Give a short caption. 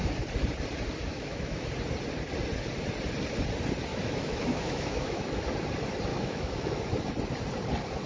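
Ocean surf breaking and washing over a rocky shore, a steady rush of waves with wind rumbling on the microphone.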